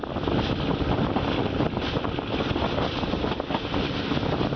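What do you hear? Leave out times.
A moving passenger train heard from an open carriage window: the steady rush of wind mixed with the running noise of the wheels on the track.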